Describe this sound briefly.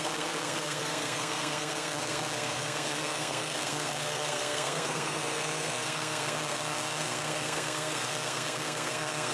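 Electric motors and propellers of a MikroKopter Koax-Quadro X8 coaxial octocopter running steadily in flight, heard from the camera mounted on it: a loud, even whine with slight shifts in pitch.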